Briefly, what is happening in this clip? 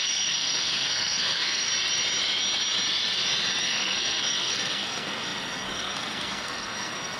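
Sound-decoder turbine sound from a ScaleTrains model of the Union Pacific 8,500 hp gas turbine locomotive: an ear-piercing, jet-like whine and rush with a steady high tone on top.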